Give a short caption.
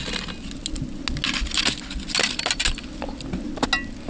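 Metal tongs clinking and scraping against glowing charcoal coals and a cast iron Dutch oven as coals are shifted, with scattered sharp clicks over the crackle of the wood fire beneath.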